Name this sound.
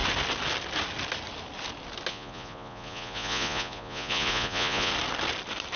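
plastic bag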